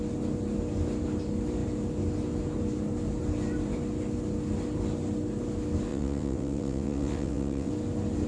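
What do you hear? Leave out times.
Steady mechanical hum from a running room appliance, several low tones held constant throughout.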